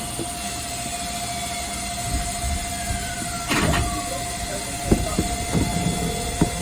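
Cab of a Yoro Railway 7700-series electric train: a steady electrical hum with a high constant tone. About halfway in there is a falling whistle-like tone and a short burst of hiss, then a few sharp clicks.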